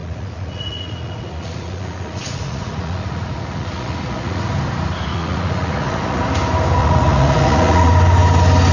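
Low engine rumble with a few steady tones above it, building gradually and loudest from about seven and a half seconds in, then easing off near the end.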